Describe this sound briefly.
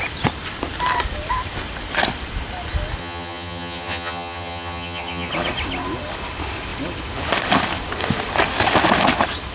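Carp thrashing on a plastic unhooking mat.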